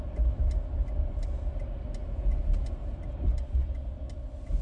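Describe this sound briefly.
Mercury Grand Marquis heard from inside the cabin while driving.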